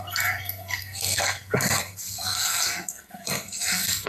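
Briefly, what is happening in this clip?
Hand mixing thick gram-flour batter in a steel pot: faint wet squelches and sloshing, broken by a few sharp clicks. A low steady hum runs underneath.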